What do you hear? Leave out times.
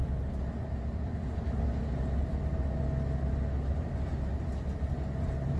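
Scania L94UB bus's rear-mounted diesel engine and automatic gearbox, heard from inside the passenger cabin while driving.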